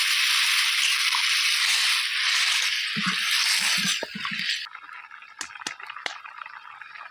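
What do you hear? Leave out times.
Water poured into a hot karai of sautéed kohlrabi and potatoes, hissing loudly as it hits the hot pan.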